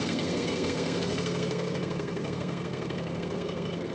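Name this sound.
moped engine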